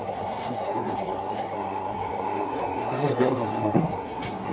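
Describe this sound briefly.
Electric motor of a powered stair-climbing hand truck running with a steady whine.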